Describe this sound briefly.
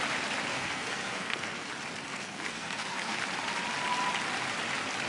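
Large arena crowd applauding steadily.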